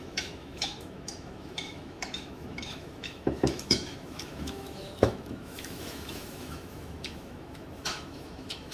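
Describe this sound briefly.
Chopsticks, spoons and dishes clinking on a restaurant table during a meal: scattered light clicks.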